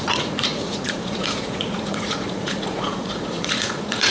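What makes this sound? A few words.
chewing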